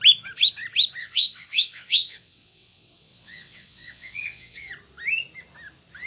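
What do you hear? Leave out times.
Lutino cockatiel chirping.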